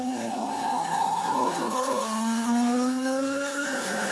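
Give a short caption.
Antique Allis-Chalmers 10 hp electric motor starting up on 110-volt single-phase power through a capacitor bank.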